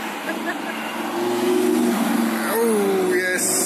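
Lamborghini Huracán's V10 engine running as the car drives past at low speed, a steady engine note that lifts briefly in pitch about three seconds in.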